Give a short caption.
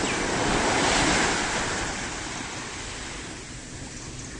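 Small waves washing up onto a sandy beach. Two surges of surf swell and fade.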